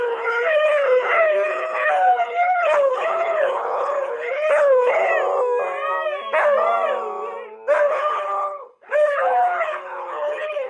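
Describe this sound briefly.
Siberian husky singing: a long run of warbling howls.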